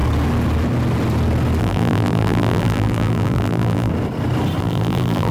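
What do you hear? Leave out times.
Yamaha R15 sport bike's single-cylinder engine running on the move.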